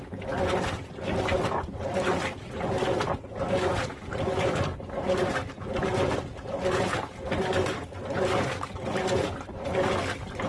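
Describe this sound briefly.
Whirlpool Cabrio top-load washer agitating a load.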